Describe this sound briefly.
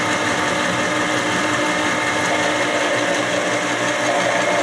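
Milling machine running a 3/4-inch four-flute end mill through extruded aluminum, a steady loud whir of spindle and cutting.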